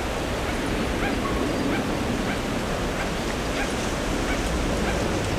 Royal National Park, NSW, Australia - Sugar glider and planes
Sugar glider (Petaurus breviceps) calling at night with the wind and the waves and the planes.
Recorded with an AT BP4025 into a Tascam DR-680.